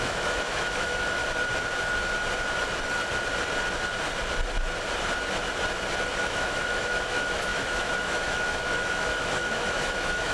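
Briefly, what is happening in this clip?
Steady machine hum, like fans and air handling, with a couple of constant whining tones over an even rush of noise and an occasional faint tick.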